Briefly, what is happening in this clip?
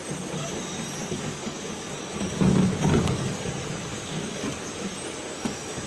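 Automatic bucket weigh-filling and capping line running.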